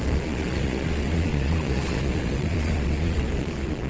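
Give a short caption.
Wind blowing on the microphone, with waves washing against shoreline rocks.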